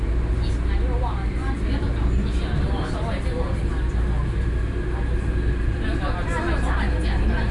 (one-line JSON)
{"title": "Shilin District, Taipei - Inside the MRT", "date": "2013-07-01 21:21:00", "description": "Inside the MRT, from Shilin to Downtown, Sony PCM D50 + Soundman OKM II", "latitude": "25.09", "longitude": "121.53", "altitude": "12", "timezone": "Asia/Taipei"}